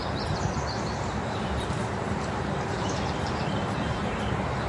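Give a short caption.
Outdoor ambience: a steady low rumble with faint bird chirps scattered throughout.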